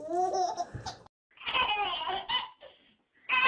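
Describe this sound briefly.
A baby laughing in long runs of rhythmic giggles.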